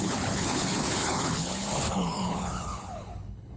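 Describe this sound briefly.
Short hisses of an aerosol engine degreaser can.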